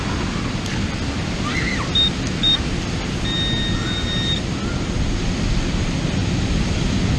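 Handheld metal-detecting pinpointer beeping as it is worked in the sand over a buried target: two short high beeps, then a longer one of about a second, and another long beep starting near the end. Steady wind and surf noise underneath.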